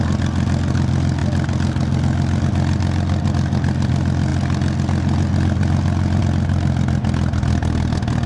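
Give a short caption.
Rolls-Royce Merlin V12 aero engine running steadily on a trailer-mounted test stand, its propeller turning.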